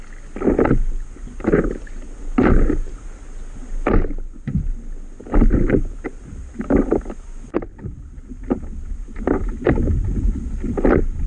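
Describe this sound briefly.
Small waves slapping against the hull of an inflatable paddle board.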